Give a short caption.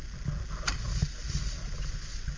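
Knife cutting on a wooden board: a few sharp knocks and taps spread out.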